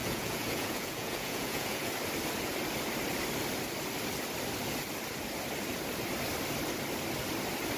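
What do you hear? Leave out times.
Heavy tropical downpour in strong, gusting wind, with wind buffeting the microphone.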